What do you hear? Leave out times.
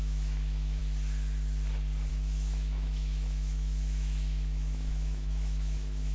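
Chalkboard duster rubbing across a chalkboard in repeated wiping strokes, erasing chalk writing, over a steady low hum.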